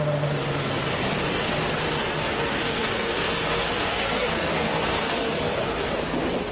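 A large tour coach's engine running close by, over the steady noise of street traffic. A short hiss comes about five seconds in.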